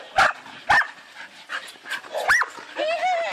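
Border collies barking excitedly: three sharp barks about half a second apart, then a fourth about two seconds in.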